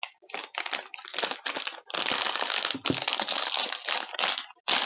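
Clear plastic snack wrapper crinkling and tearing as it is opened by hand, in irregular bursts of rustling.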